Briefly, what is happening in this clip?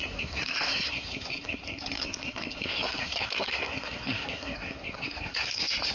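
Hands splashing and groping in shallow, muddy rice-paddy water, with water trickling off as they lift out, and many small irregular splashes and clicks.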